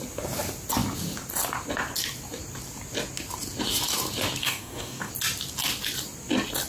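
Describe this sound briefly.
A person chewing mouthfuls of rice eaten by hand, with many short, irregular mouth clicks.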